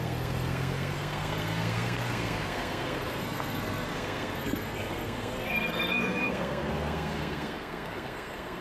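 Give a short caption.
City street traffic.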